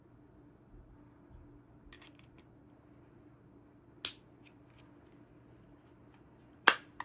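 A few separate sharp plastic clicks and snaps as keycaps are pressed into a small plastic keycap case, the loudest about six and a half seconds in, with a quick double click near the end.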